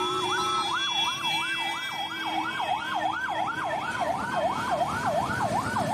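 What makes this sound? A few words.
siren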